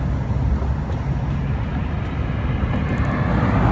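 Road traffic noise: a steady rumble of passing vehicles, swelling a little toward the end.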